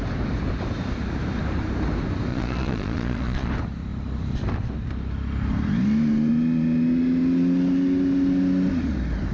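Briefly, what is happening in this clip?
Motorcycle engine running at speed, heard from the rider's seat over steady wind rush.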